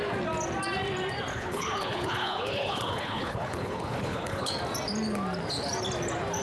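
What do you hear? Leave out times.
Basketball game in a large hall: the ball dribbling and bouncing on a plastic tile court, with players and spectators calling out and chattering throughout.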